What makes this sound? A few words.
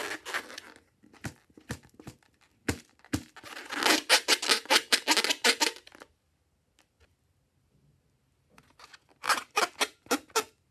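balloon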